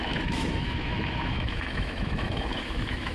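Wind noise on the microphone over the rumble of mountain-bike tyres rolling on a dirt trail, with a few sharp clicks and rattles from the bike.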